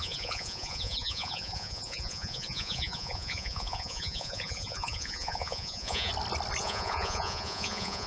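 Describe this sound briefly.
Brook water trickling over and through a beaver dam of sticks, as a steady noise with small ticks and splashes, under a thin steady high-pitched whine.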